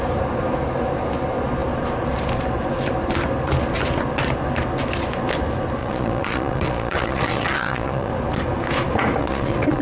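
A large tarot card deck shuffled by hand: irregular light clicks and slaps of cards from about two and a half seconds in, growing busier and loudest near the end, over a steady room hum.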